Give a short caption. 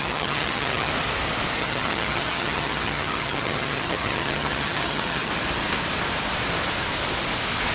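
Ramboda Falls, a 109 m waterfall, rushing steadily: an even, unbroken noise of falling water.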